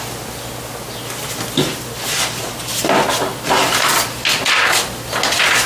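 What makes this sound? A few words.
paper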